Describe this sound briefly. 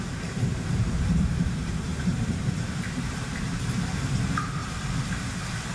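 Loud, steady rumbling noise, heaviest in the low end.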